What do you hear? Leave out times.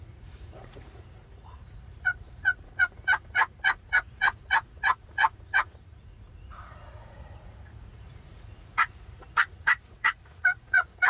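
Turkey yelping.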